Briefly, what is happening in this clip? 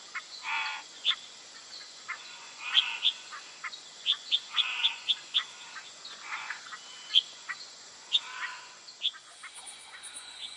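Tropical forest chorus of frogs, with many short calls repeated over and over above a steady high insect hiss.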